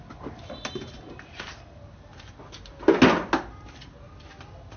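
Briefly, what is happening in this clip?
Scattered knocks and clatter of hard objects being handled.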